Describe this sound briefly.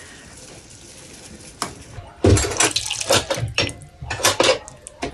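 Water splashing in uneven bursts, like running from a tap into a sink.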